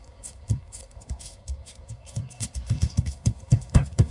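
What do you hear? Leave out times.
Scissors snipping paper.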